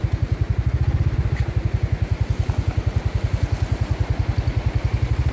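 Motorcycle engine running at low speed, a steady rapid low pulse that grows a little louder near the end.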